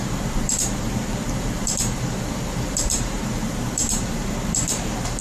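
Computer mouse clicking six times, about once a second, each click a quick double tick of press and release.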